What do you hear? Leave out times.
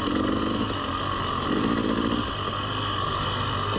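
Two-stroke 300cc enduro dirt bike engine running at low trail speed.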